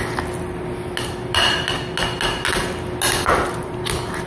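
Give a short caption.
A metal spoon and a plastic paddle stirring raw ground-pork and shrimp filling in a ceramic bowl.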